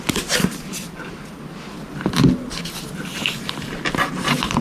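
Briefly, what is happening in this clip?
Black electrical tape being pulled off the roll and wrapped around coaxial cables in a plastic jar lid: faint scattered clicks and short crackles of tape and plastic being handled.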